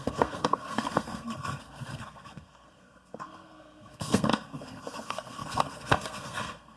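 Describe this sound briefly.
Flour being scooped from a paper bag with a measuring cup: the paper bag rustling and crinkling.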